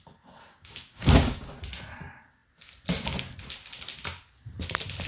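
A knife blade slitting packing tape on a cardboard box: rough scraping and cutting with small ticks, after a single thump on the box about a second in.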